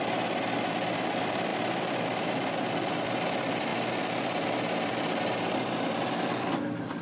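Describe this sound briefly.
Manual metal lathe running steadily, with a threading-insert tool cutting the threaded end of a spinning shock shaft.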